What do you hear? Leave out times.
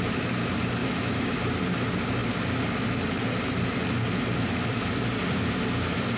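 Truck engine idling steadily, heard from inside the cab, a constant low drone with a faint steady whine above it.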